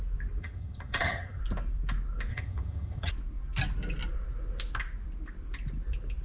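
Light, irregular clicks and taps of kitchen utensils against a bowl while dough is being mixed, with two louder knocks, one about a second in and one about three and a half seconds in.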